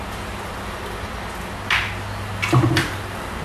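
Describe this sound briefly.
A plastic serving spoon scooping tomato sauce out of a frying pan and spreading it in a glass baking dish. It knocks against the cookware.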